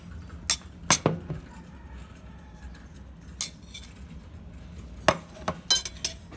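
Light clinks and knocks of a plate being set against a laptop stand and moved, in two short clusters: one about half a second in and one near the end.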